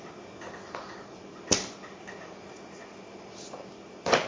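Paperback books and the cardboard box being handled: two sharp knocks about two and a half seconds apart, with a lighter tap and faint paper ticks between.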